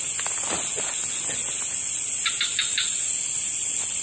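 Steady, high-pitched chorus of night insects. About two and a half seconds in, four quick clicks sound over it.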